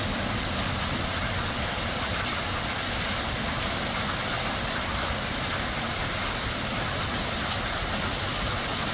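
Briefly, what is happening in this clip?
Heavy hail falling, a dense steady hiss of pellets pattering on railings, roofs and ground, with scattered sharper ticks.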